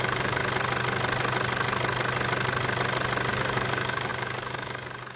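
Toyota Hilux 2.5-litre 2KD-FTV four-cylinder intercooled turbo diesel idling steadily at an even, unchanging pitch, fading out near the end.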